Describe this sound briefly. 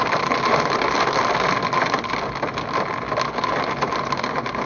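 Hail clattering on an Abarth's roof and windscreen, heard from inside the cabin.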